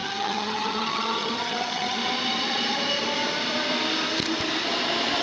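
DB Regio electric multiple unit pulling away, its traction motors whining in several tones that rise slowly as the train gathers speed.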